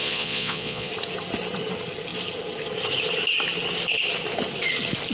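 Infant long-tailed macaque giving thin, high-pitched squeaks and squeals that glide up and down in pitch, several in a row, with two sharper squeaks just past the middle.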